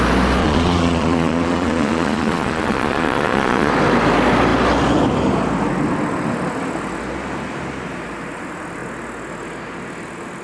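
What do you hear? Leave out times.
Two cars driving past over a level crossing, their tyre and engine noise swelling and fading.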